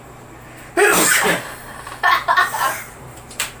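A person sneezes once, sharply, about a second in, followed a second later by a few short vocal bursts.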